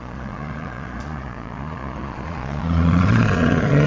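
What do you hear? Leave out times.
A car's engine and exhaust running steadily at low speed.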